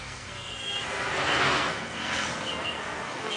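Road traffic and vehicle noise as the point of view rushes along a city road, a rushing sound that swells about a second in.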